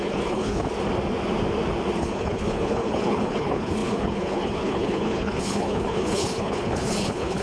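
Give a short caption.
Steady drone of running machinery in an engine room: a low rumbling hum carrying a couple of steady tones.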